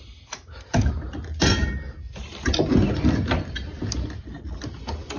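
Knocks, clicks and shuffling as a radio-controlled scale crawler truck is handled and set down on a workbench. One sharp knock about one and a half seconds in is the loudest.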